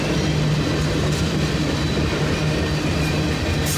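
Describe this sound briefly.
Freight cars of a long train rolling past: a continuous rumble of steel wheels on rail with clickety-clack over the rail joints.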